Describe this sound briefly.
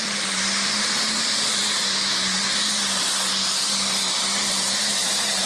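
Case IH MX255 limited pro stock pulling tractor's turbocharged diesel engine revving up as it launches.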